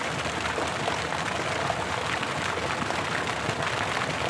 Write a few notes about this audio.
Sounds from the fountain Beauty at the New York Public Library entrance.